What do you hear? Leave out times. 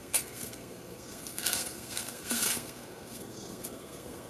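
Bare feet stepping through dry leaf litter and brush, giving a few short bursts of rustling and crunching.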